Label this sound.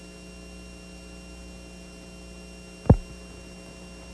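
mains hum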